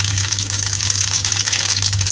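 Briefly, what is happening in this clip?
Mustard seeds crackling and popping in hot oil in a kadai.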